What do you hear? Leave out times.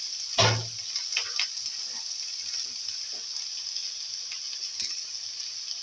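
Tomato pieces and chili flakes sizzling in oil in a frying pan: a steady high hiss with scattered small crackles, and a few short louder knocks.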